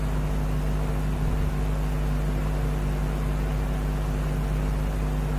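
Steady electrical hum with hiss, a constant low drone that does not change, from the recording setup.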